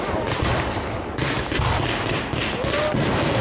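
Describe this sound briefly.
Fireworks display: aerial shells bursting one after another in quick succession, with dense crackling between the louder bangs.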